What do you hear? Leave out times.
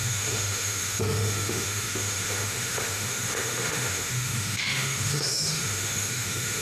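Gas stove burner hissing steadily under an empty pot, with a low hum and a few brief, sharp knocks or clicks scattered through.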